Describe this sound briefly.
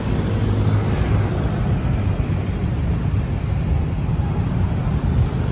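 Street traffic noise: a steady hum of road vehicles.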